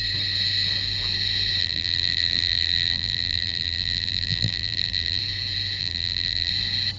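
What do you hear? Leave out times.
Cornet ED88 electrosmog meter's speaker sounding a phone's 3G UMTS transmission as a steady high-pitched buzz while the phone loads a web page.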